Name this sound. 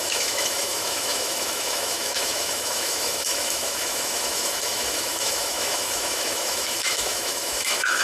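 frying pan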